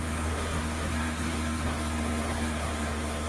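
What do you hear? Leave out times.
Sawmill machinery running steadily: a constant low hum with a few fainter higher tones that come and go.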